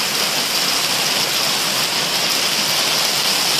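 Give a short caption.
Pepper-seasoned chicken strips sizzling in an oiled metal pan over a wood fire.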